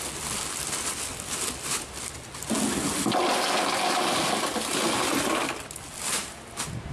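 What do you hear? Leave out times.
Plastic bag of ice cubes crinkling and crunching as it is handled, with the cubes clinking and grinding inside.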